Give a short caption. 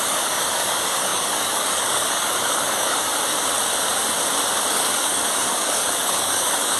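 Steady rushing of a waterfall and its stream.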